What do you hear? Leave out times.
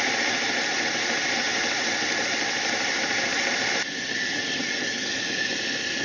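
Coal-fired 5-inch gauge GWR 14XX live-steam model locomotive in steam on a rolling road.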